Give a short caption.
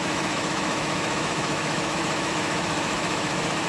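Tajima multi-head embroidery machine stitching at 900 rpm: a steady mechanical clatter of the needle bars and drive.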